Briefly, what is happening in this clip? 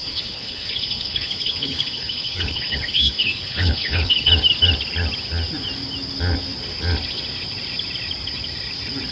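Outdoor ambience at a hippo pool.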